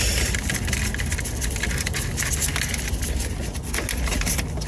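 Irregular light clicks and taps of hand tools on engine fasteners and parts, over a low steady hum.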